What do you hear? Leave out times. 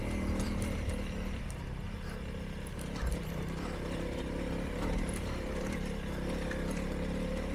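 Honda CRF300L's single-cylinder four-stroke engine pulling the bike along a rough, stony trail.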